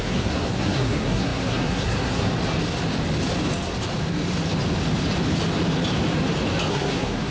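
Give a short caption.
Freight cars of a passing freight train rolling by: a steady rumble of steel wheels on the rails.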